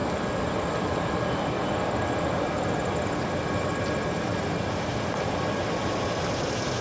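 EMD GP10 diesel locomotive idling with a steady engine drone. A single sharp click comes about three-quarters of the way through.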